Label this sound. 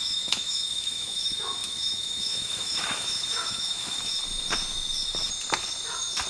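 insects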